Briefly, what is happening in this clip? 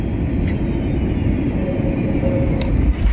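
Jet airliner rolling fast along the runway, heard from inside the cabin.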